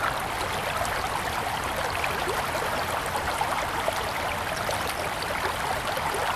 溪底田, 台東縣太麻里鄉 - Beside the river
stream, Beside the river, Bird call
Zoom H2n MS+XY